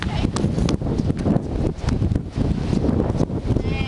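Wind rumbling on the microphone of a camera carried while walking, with irregular light clicks and knocks throughout.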